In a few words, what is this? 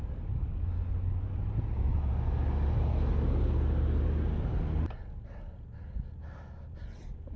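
car and wind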